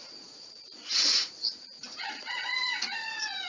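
A rooster crowing once: a single call of about a second and a half that starts about one and a half seconds in and falls in pitch at its end. About half a second in, a brief loud whoosh comes before it.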